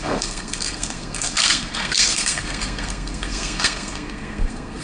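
Foil Pokémon booster pack wrapper crinkling and tearing as it is opened by hand, in several short, sharp rustling bursts.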